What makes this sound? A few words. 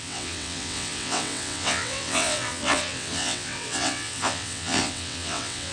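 stirring spoon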